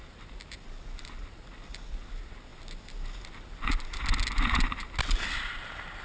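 About a second of rustling movement, then a single sharp shot from a 1970s Remington 1100 semi-automatic shotgun fired at a duck, with a short ring-out after it.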